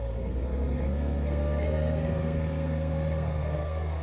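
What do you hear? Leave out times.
New Holland T7050 tractor's six-cylinder diesel engine running steadily as the tractor works slowly past with a seeding rig, with a steady high whine over the low engine sound.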